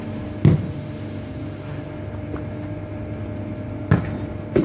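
Sharp knocks of a ball being struck in play over a net: one loud hit about a second in, then two more close together near the end.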